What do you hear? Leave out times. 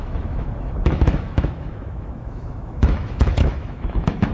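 Large fireworks display going off: a rapid series of sharp bangs and crackles over a continuous low rumble.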